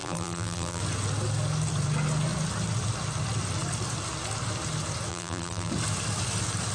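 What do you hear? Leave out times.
Ginger-garlic-cumin paste frying with onions and tomatoes in hot oil in a nonstick kadai: a steady sizzle while the paste is fried for a masala base. A silicone spatula stirs it, with a few clicks against the pan.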